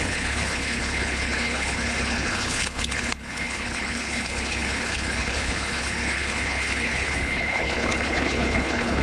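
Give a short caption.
Tractor engine running steadily to power a homemade hydraulic log splitter, growing louder a few times as the ram pushes logs through the wedge, with wood cracking and splitting.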